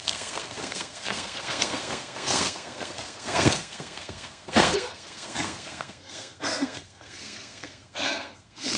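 Rustling and swishing of a nylon hooded rain jacket being pulled off, a run of irregular fabric swishes with a few louder ones midway.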